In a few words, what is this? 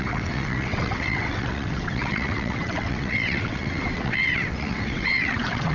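bird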